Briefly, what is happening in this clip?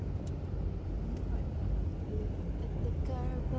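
Steady road and engine rumble of a moving vehicle heard from inside, with heavy low-pitched noise throughout.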